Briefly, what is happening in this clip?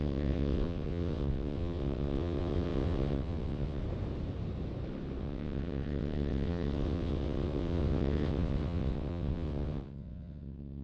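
Yamaha YZ250F dirt bike's four-stroke single-cylinder engine revving and easing off on a trail ride, the pitch climbing and falling with the throttle.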